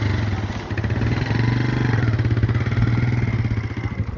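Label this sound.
motorcycle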